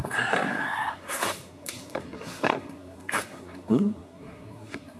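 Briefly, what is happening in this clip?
Close-up eating sounds of a man eating chicken and rice with his hands: wet chewing, lip-smacking and finger-sucking in many short clicks.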